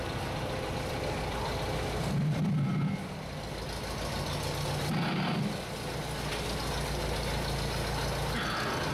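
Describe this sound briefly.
Tractor engine running steadily.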